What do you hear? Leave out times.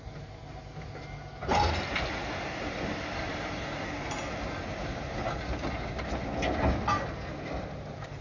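Mann steam wagon running and driving over gravel, a steady mechanical clatter from the engine and wheels, with a few sharp knocks.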